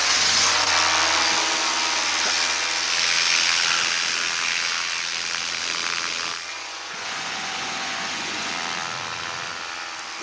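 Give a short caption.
Paramotor engine and propeller revving up to take-off power.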